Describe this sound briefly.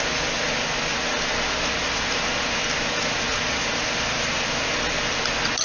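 Mostly a low steady hiss with a few faint ticks as a long metal clay blade is pressed down through polymer clay on a ceramic tile.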